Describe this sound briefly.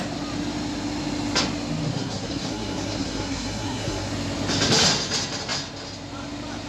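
Heavy diesel machinery idling steadily during the loading of a Komatsu PC200 excavator onto a lowbed truck, with a few sharp metallic knocks and several short hissing bursts.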